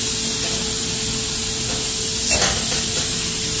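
Sausage sizzling in a frying pan with a steady hiss, and a short louder sound about two and a half seconds in.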